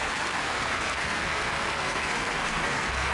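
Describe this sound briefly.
Large concert hall audience applauding, a steady, even clapping.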